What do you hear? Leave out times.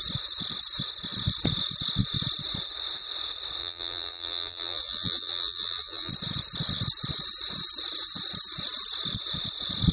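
Crickets singing.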